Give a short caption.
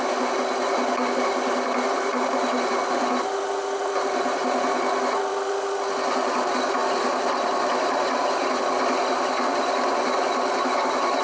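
Small metal lathe running with a steady tone while a flat hand file rasps against the spinning copper pipe.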